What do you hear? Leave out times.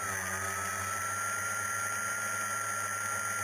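Quadcopter's electric motors and propellers whining at a steady pitch, heard from the onboard camera.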